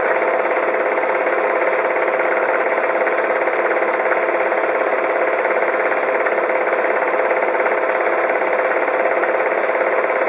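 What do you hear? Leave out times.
Steady mechanical running noise with a constant hum, unchanging throughout.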